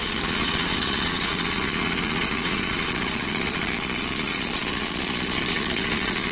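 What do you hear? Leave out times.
Mitsubishi TL26 brush cutter's 26cc two-stroke engine running steadily, not revved.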